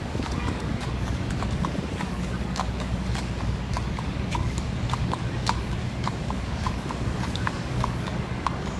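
A police horse's shod hooves clip-clopping on an asphalt street at a walk, with about two to three hoof strikes a second, over a steady low rumble of city traffic.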